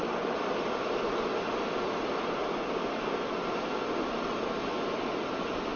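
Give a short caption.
Boeing 777-200ER's jet engines running at low power while the airliner taxis: a steady rushing jet noise with a thin, high-pitched whine.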